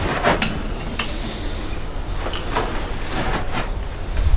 Wdzydzki Park Krajobrazowy, Kościerzyna, Polska - Wyrabianie podków
Dźwięk nagrany w Muzeum Kaszubskim Parku Etnograficznym w ramach projektu : "Dźwiękohistorie. Badania nad pamięcią dźwiękową Kaszubów".
14 June, 12:37